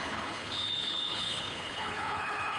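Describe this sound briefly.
Dense mixed road traffic of auto-rickshaws, motorcycles, cars and buses running through an intersection, with frequent short horn toots throughout.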